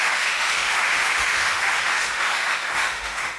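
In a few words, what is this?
audience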